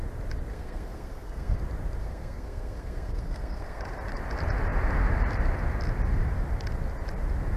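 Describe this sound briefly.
Wind buffeting an outdoor microphone.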